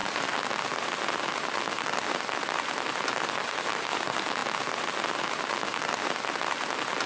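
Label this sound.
rain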